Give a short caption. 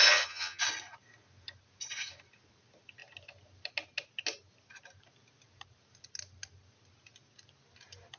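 Small plastic and metal parts of a motorized toy train engine being handled and fitted together: scattered light clicks and taps.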